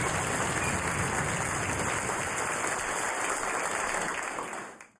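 Concert audience applauding, a dense steady clapping that fades out about four and a half seconds in.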